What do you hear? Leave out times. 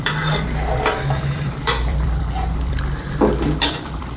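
Blue enamelware frying pan handled on a gas stove's metal grate while oil is swirled in it.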